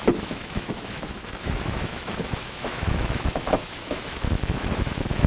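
Hiss and crackle of an old film soundtrack, with scattered clicks and irregular low thumps.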